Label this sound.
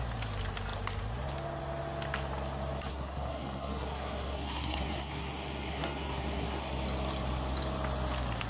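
mini skid-steer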